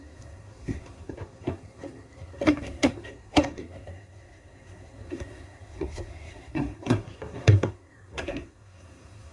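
Irregular knocks and clicks of kitchen handling, about fifteen of them, the loudest about seven and a half seconds in, over a steady low hum.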